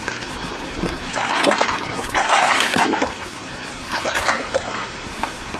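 Wet mud and water sloshing and scraping as an arm digs into a crab burrow in a muddy creek bank, in irregular bursts, loudest about halfway through with one sharp click.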